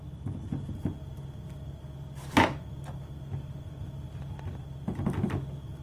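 Sponge dauber dabbing white craft ink onto cardstock through a plastic circle template: a few soft taps, one louder knock about two and a half seconds in, and a short cluster of dabs near the end.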